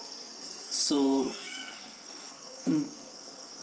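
Only speech: a man's voice saying a long, drawn-out "So…" about a second in and a short "in" near the end. Under it there is a steady, faint high-pitched whine and room hiss.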